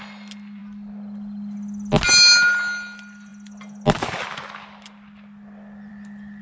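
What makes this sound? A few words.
revolver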